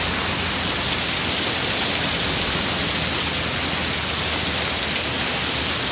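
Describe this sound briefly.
Heavy rain falling steadily, with water sheeting off the edge of a roof overhang onto the pavement as an even, unbroken hiss.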